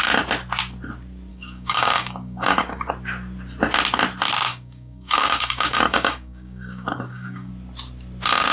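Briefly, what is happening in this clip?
Black felt-tip marker scratching across paper already coated in felt-tip ink, drawn in a series of short strokes with brief pauses between them.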